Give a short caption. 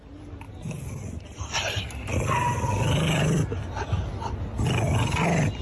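A dog growling in three rough bursts.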